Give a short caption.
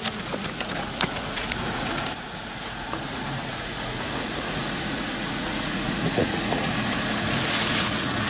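A motor engine running nearby.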